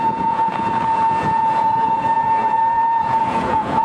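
Train whistle blowing one long, steady blast at a single pitch, which cuts off shortly before the end and is followed by a brief short toot.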